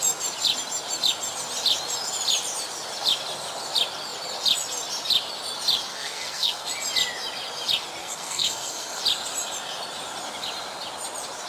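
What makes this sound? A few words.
bird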